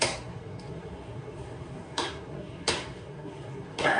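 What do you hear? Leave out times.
Pots, pans and cooking utensils clattering and knocking against each other while food is reheated on a hob.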